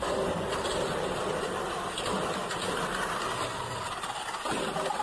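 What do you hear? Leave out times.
Tamiya Mini 4WD cars whirring steadily around the track on their small electric motors, with a few sharp clacks.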